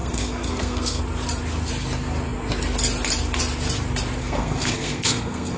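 Boiled potatoes being grated by hand on a stainless steel grater resting on a steel plate: irregular scrapes and light metallic clicks, over a steady low hum.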